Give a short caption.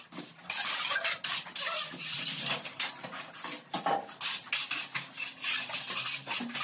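Metal shovels scraping and brooms sweeping across a dusty concrete floor: a quick, irregular run of scrapes and strokes that overlap.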